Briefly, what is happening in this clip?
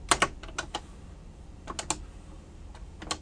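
Keys clicking on a TRS-80 Color Computer 1 keyboard as a command is typed: faint, irregular key presses.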